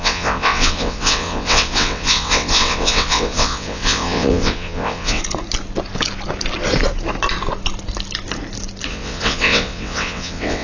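Chopsticks and a plastic spoon clicking and scraping against a porcelain bowl as purple rice is pushed into beef-tendon stew and stirred in: irregular small taps, several a second.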